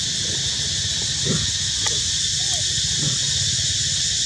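Steady, high insect chorus of crickets or cicadas, with a few faint, short calls that rise and fall in pitch, scattered through it.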